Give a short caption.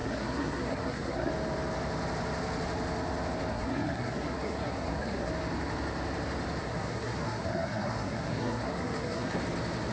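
Diesel engines and machinery in a cargo ship's engine room running loud and steady, with a whine that comes and goes.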